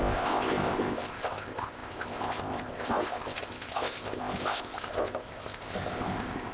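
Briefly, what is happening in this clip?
Sea water washing and splashing in the shallows, with wind on the microphone.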